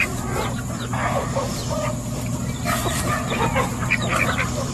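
Chickens clucking softly in short, scattered calls.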